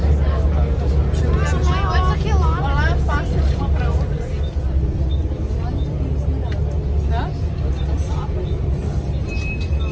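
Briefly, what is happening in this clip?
Steady low rumble of a double-decker sightseeing bus riding through city traffic, with indistinct voices.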